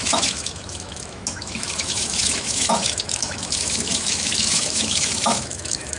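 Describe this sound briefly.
Water running from a sensor tap into a washbasin and splashing over hands being washed.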